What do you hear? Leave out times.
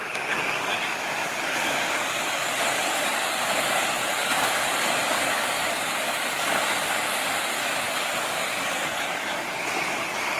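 Muddy floodwater rushing over and through a small stone culvert bridge, a steady even rush of water.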